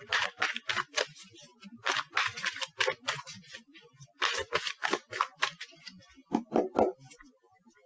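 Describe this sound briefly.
Gilded Tarot deck being shuffled by hand: bursts of quick, crisp card clicks and riffling.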